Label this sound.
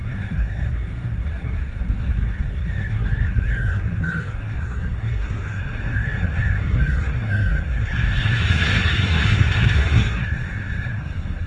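variometer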